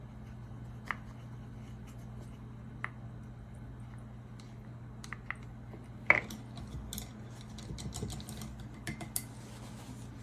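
Small hard clicks and taps of a paintbrush against a plastic watercolour palette and paint pans while paint is mixed, the sharpest about six seconds in, followed by a flurry of small clicks and rustles. A low steady hum runs underneath.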